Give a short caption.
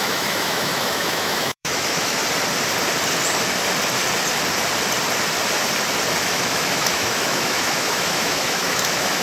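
Steady rush of flowing water from a jungle stream.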